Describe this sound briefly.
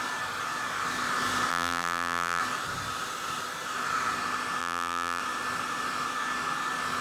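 Hair dryer running steadily: an even rush of blown air with a faint steady motor whine, used as white noise.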